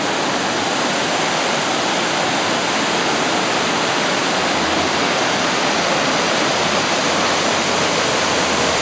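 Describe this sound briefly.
Waterfall cascading down broad sloping rock shelves: a steady, unbroken rush of water.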